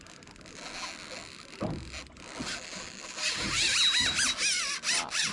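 Fishing reel's drag squealing as a big, powerful fish makes a run and strips line off the spool. The whine wavers in pitch and builds through the second half.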